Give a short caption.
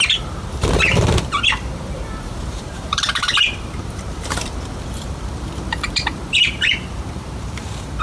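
Budgerigars in an aviary chirping.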